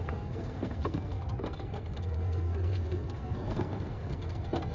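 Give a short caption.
Forklift engine running close by while it carries a bundle of 12-inch pipe over the flatbed trailer.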